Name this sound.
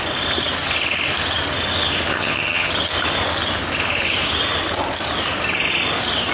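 animal calls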